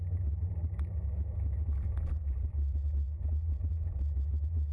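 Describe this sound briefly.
Bicycle tyres rolling on city pavement, the rolling noise carried through the handlebar into a handlebar-mounted camera: a loud, steady low rumble with scattered knocks from bumps.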